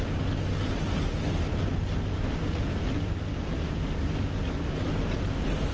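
Textile recycling machinery running steadily: a constant mechanical drone with a low hum under an even rushing noise.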